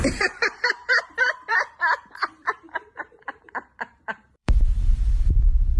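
A person laughing hard in a long run of short bursts, about four or five a second, that grow fainter and die away over about four seconds. About 4.7 s in the laughter gives way abruptly to a steady low rumble.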